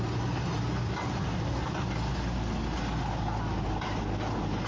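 A vehicle's engine running steadily, with a constant low hum under a continuous rushing noise.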